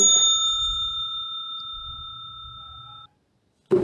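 A single bell-like ding: one bright ring that fades over about three seconds and then cuts off abruptly.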